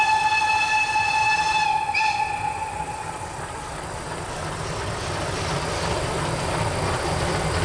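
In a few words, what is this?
steam locomotive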